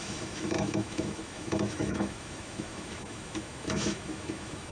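A few light clicks and knocks, about one a second at uneven intervals, from hands working at a guitar clamped in a neck-removal jig.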